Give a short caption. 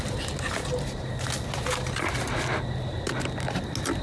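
Dry twigs and leaf litter crackling and snapping underfoot and against the brush, in irregular small cracks and crunches with no steady rhythm.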